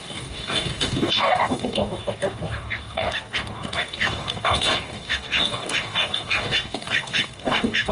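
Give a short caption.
Mixed flock of chickens and ducks calling: irregular clucks and quacks, with a few louder calls now and then.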